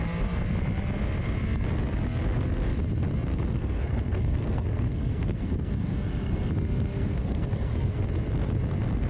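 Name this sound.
motorcycle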